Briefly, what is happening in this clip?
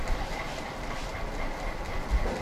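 Rustling and rubbing handling noise from hands working a pink sugar-paste petal close to the microphone, uneven and rumbly with small clicks. A faint steady high tone runs underneath.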